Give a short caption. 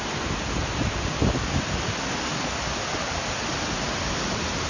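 A large waterfall and the white-water river below it: a steady roar of falling and churning water.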